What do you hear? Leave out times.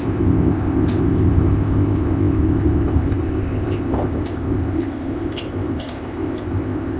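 Eating rice and fish curry by hand: scattered small wet clicks and squishes as fingers knead rice into curry on a steel plate and the mouthfuls are chewed, over a steady low hum.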